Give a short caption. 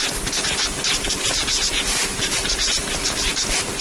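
Felt-tip marker writing on paper: faint, irregular short scratching strokes as letters are drawn.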